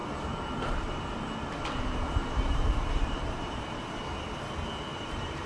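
Steady low rumble and hiss of railway station ambience on an open platform, swelling slightly in the middle, under a faint steady high whine, with a sharp tick at the start and another about one and a half seconds in.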